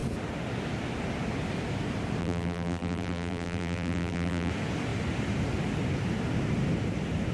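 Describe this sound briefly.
Large ocean waves breaking and surf rushing, with wind noise on the microphone.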